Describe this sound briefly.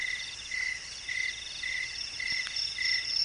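Night chorus of crickets and other calling insects.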